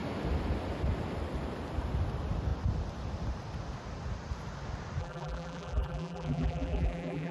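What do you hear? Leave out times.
Steady wash of ocean surf with wind gusting against the microphone in irregular low rumbles.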